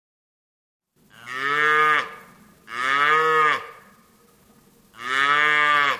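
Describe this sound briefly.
Cow mooing.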